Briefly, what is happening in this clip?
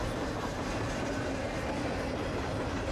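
Double-stack intermodal well cars rolling past at speed: the steady rumble and clatter of steel wheels on the rails, with faint squealing tones over it.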